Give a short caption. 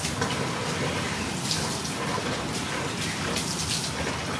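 Steady outdoor background noise with a low hum.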